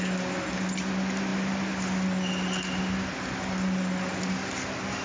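Workshop room sound: a steady low machine hum over a constant rush of noise, with a few scattered light clicks and taps from the hand assembly of wooden model parts.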